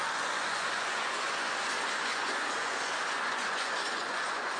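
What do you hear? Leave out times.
Tatra trams rolling past on street track: a steady noise of steel wheels running on the rails.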